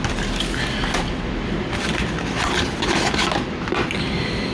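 A baseball card in a hard plastic case being slid out of its black cardboard sleeve and handled. The sleeve scrapes softly, with a scattering of small clicks and taps as the case and its insert knock together.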